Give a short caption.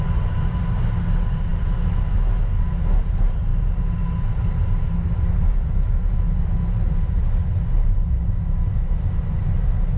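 Steady low rumble of a Toronto subway train on Line 1, heard from inside the car.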